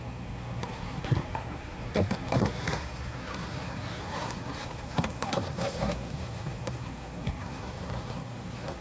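Hands rummaging in dry leaf litter and dirt: scattered rustles and a few sharp knocks, the loudest about two to two and a half seconds in, over a steady background hum.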